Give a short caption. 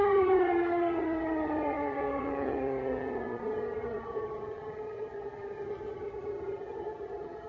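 Several E57 electromechanical motor sirens sounding the 'Feueralarm' test signal. They hold a steady howl.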